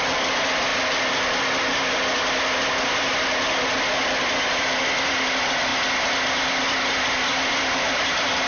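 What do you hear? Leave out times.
Suzuki 40 hp outboard motor running loud and steady at an unchanging speed, test-run on a newly fitted CDI ignition unit.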